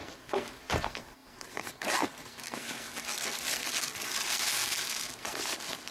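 Canvas backpack set down on a bench with two thumps, then a zip on it is pulled along in a long, noisy stretch, with fabric rustling as the bag is handled.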